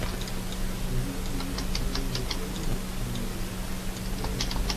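Computer mouse and keyboard clicks: scattered light clicks, some in quick clusters, over a steady low hum.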